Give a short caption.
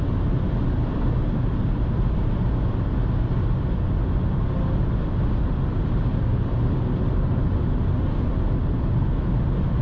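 Inside the cabin of a 2006 BMW 118i, its 2.0-litre four-cylinder petrol engine hums under heavy wind and tyre noise at high autobahn speed.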